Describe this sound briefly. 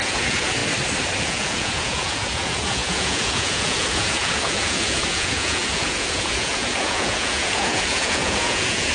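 Small waves breaking and washing up the sand: a steady rush of surf, with indistinct voices of beachgoers mixed in.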